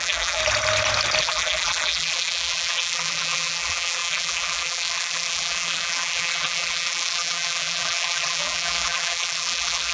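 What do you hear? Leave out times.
Raw chicken drumsticks frying in hot oil in a wok.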